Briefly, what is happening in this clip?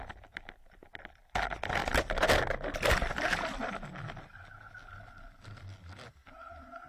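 Underwater camera being thrashed about in the water as a tiger muskie hits the lure.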